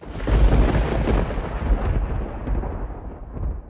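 A thunderclap that starts suddenly, then a deep rolling rumble of thunder that fades away over a few seconds.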